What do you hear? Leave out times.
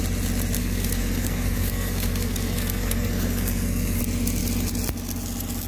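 Stick-welding arc crackling and sizzling as a weld pass is run over a crack in a leaking steel water pipe, over a steady engine hum.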